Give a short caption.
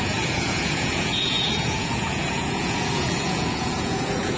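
Steady road traffic noise.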